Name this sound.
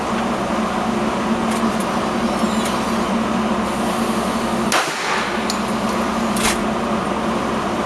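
pistol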